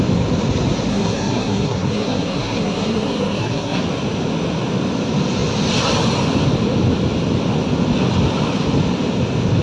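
Small sea waves breaking and washing up on a sandy beach. About six seconds in, one wave breaks closer and louder.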